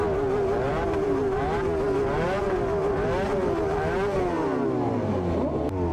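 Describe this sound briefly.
Several superbike engines revving at once, their pitches rising and falling over one another.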